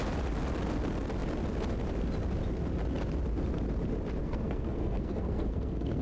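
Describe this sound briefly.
Thunderstorm with rain: a steady deep rumble throughout.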